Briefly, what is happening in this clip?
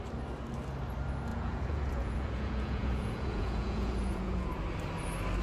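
Road traffic on a busy avenue.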